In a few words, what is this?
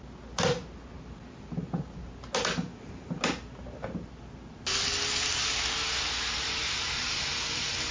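model train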